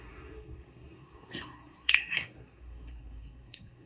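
A few short, sharp clicks and knocks in a quiet small room, the loudest a close pair about two seconds in: a glass bottle being lowered and set down after a drink.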